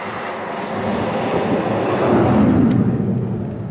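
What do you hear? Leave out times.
A motor vehicle passing close by.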